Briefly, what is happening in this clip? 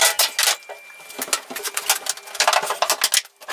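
A front-loading washing machine being manoeuvred and pushed back into place: irregular knocks, rattles and scraping.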